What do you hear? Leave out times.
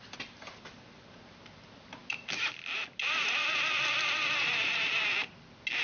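Light clicks from handling tools and exhaust hardware.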